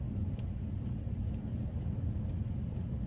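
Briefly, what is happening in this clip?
Steady in-cabin road and engine noise from a minivan driving on a snowy highway, with a few faint light ticks.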